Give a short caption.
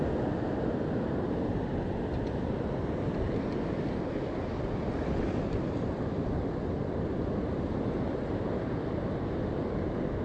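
Steady rushing of ocean surf mixed with wind buffeting the microphone at the water's edge. The tone shifts abruptly a few times.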